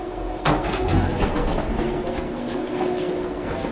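Schindler traction elevator car arriving: a clunk about two-thirds of a second in, then the automatic doors sliding open over a steady hum.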